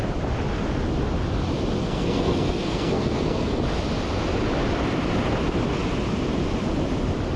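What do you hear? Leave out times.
Ocean surf breaking and washing over rocks, a steady rushing, with wind buffeting the microphone.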